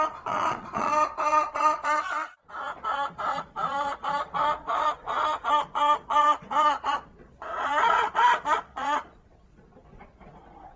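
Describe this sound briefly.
Domestic chickens calling.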